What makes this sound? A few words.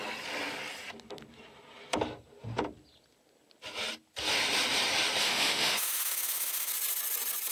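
wire wool scrubbing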